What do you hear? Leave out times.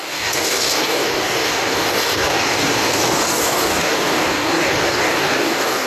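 Surf breaking and washing on a shingle beach, swelling and fading, with wind buffeting the microphone.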